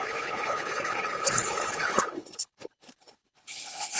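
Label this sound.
lathe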